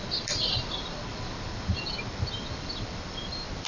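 Two sharp clicks of a computer mouse button, one about half a second in and a louder one near the end, over faint room noise.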